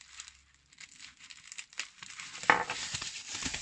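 Plastic bubble wrap crinkling and rustling as it is pulled off a wrapped whetstone by hand, getting louder about halfway through with a sharp crackle.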